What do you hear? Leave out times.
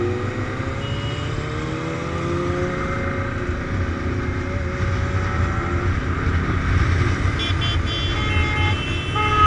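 Motorcycle engine pulling up through the revs as the bike accelerates, with wind rushing over the camera's microphone.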